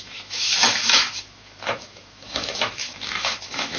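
Paper rustling and crinkling as a paper airplane is folded and creased by hand, with a couple of louder crinkles about a second in, then only faint small rustles.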